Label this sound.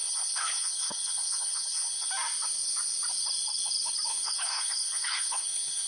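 junglefowl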